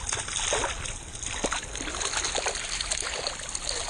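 Hooked trout splashing at the surface of a small creek while being played on the line, with many short splashes over the steady sound of the flowing stream.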